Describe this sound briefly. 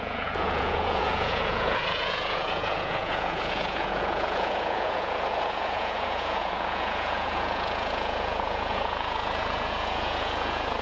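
Airbus H145 police helicopter's twin-turbine engines and rotors running loud and steady while it hovers and manoeuvres with a firefighting bucket slung beneath. The rotor sound sweeps slowly up and down in pitch.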